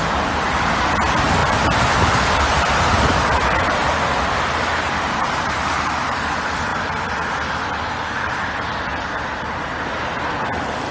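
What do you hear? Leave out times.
Cars passing on a wet road: tyres hissing through water.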